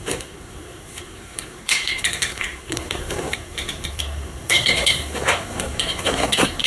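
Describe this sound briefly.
Irregular clicks, knocks and rattles of small hard objects being handled, coming in quick clusters with short pauses between.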